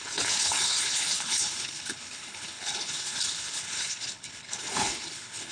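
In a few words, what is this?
knife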